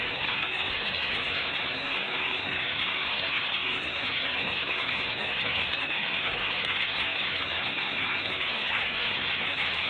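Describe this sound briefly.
Steady, loud wind and road noise on the microphone of a motorcycle-mounted action camera at road speed, an even rush with no distinct engine note.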